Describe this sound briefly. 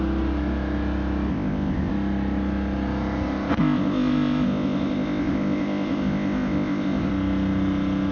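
Boat travel lift's engine running steadily with a constant droning tone as the lift hoists a sailboat out of the water in its slings.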